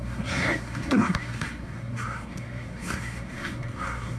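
A person's breathing and short muffled vocal noises, with one sharper, louder one about a second in.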